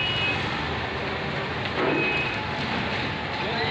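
Busy street ambience: steady traffic noise with indistinct voices, and a couple of brief high tones near the start and about two seconds in.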